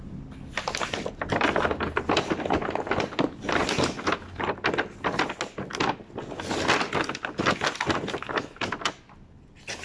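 A carrier bag rustling and crinkling as it is handled and opened: a dense run of crackles that starts about half a second in and stops about a second before the end.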